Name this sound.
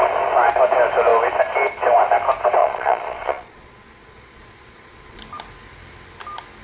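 radio transceiver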